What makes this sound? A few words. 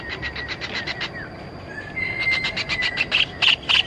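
kingfisher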